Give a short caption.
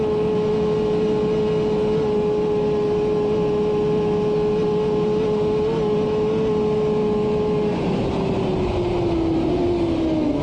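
Kawasaki Ninja ZX-10R superbike's inline-four engine at full throttle, a loud steady high note over wind rush.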